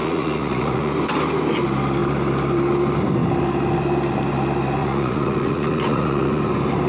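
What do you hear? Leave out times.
JCB 3DX backhoe loader's diesel engine running steadily as it works the backhoe arm, digging and loading soil.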